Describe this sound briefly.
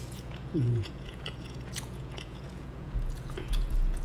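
Close-miked eating sounds: a person chewing with wet mouth clicks while handling soft food by hand.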